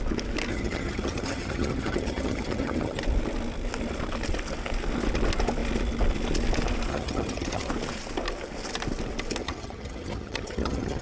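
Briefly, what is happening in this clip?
Mountain bike riding over a rough dirt trail: a steady rush of tyre noise with frequent clatter and rattles from the bike as it goes over bumps.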